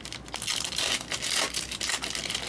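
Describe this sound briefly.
Trading-card pack wrappers being torn open and crinkled as the cards are handled.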